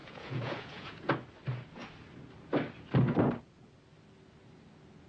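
A few knocks and thumps of someone leaving down the stairs, ending in a cluster of bangs about three seconds in, like a door being opened and shut.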